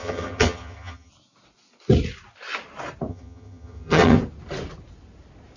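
Fabric and paper price tags rustling as a new pyjama set is handled and unpacked, with a click under half a second in. Two dull thumps follow, about two seconds apart, the second the loudest.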